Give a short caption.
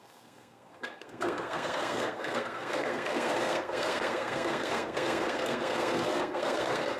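Power cord being pulled out of a canister vacuum cleaner's cord-rewind reel.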